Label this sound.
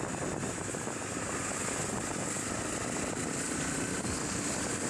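motorcycle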